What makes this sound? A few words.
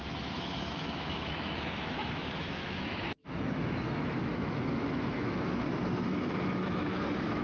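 traffic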